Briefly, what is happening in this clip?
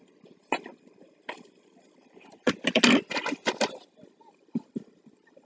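Scissors snipping through a sheet of paper in a series of short sharp cuts.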